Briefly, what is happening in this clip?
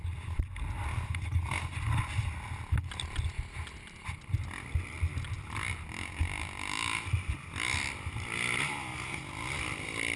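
Bumps and knocks of a helmet-mounted camera being handled, over a low rumble.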